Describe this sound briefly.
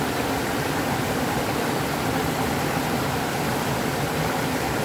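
Shallow stream rushing steadily over a small cascade of rocks.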